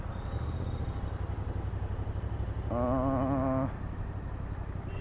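Motorcycle engine running under steady road rumble in traffic, with a vehicle horn sounding once for about a second, about three seconds in. The bike is a Royal Enfield Interceptor 650, a parallel twin.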